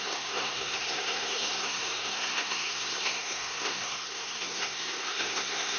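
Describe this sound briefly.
Plasma cutting torch (AG60/SG55 type) cutting through steel plate: a steady, loud hiss of the arc and air jet.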